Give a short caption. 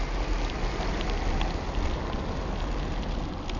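Gary Fisher Tassajara mountain bike riding along rough, gritty streets: a steady crackling hiss of tyres on the road surface with a constant low rumble. Small knocks and rattles come through the handlebar-mounted camera.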